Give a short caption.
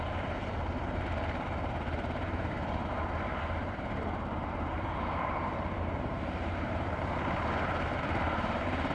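Sikorsky S-92 helicopter running on the ground with its rotors turning.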